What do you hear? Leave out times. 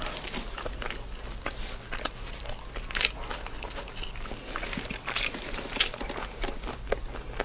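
Close-up eating sounds of cooked whelks: chewing and biting, with many short, irregular clicks from the shells and the toothpick picking out the meat.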